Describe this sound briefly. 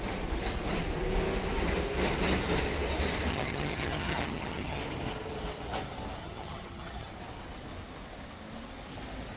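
A street tram passing.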